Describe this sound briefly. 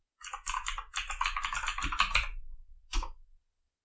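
Typing on a computer keyboard in six quick bursts of rapid key clicks.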